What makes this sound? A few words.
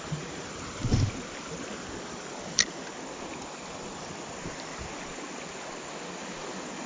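stream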